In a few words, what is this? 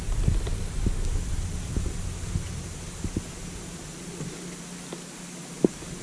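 wind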